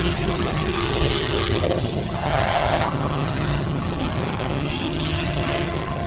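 Drift car engine revving hard at high rpm as the car slides sideways, its pitch climbing and dropping with the throttle. The tyres screech as they spin and smoke on the asphalt.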